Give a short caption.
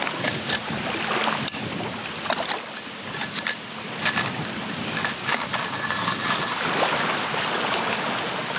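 Stainless steel hand-crank coffee grinder crushing whole coffee beans: a crunching grind with many small cracks, over lake water lapping at the shore.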